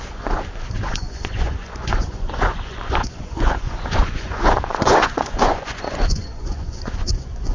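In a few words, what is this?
footsteps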